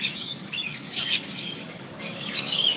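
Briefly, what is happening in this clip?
Birds chirping and twittering.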